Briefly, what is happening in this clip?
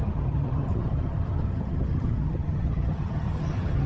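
Street traffic noise: cars running and passing at a city crosswalk, a steady low rumble with no let-up.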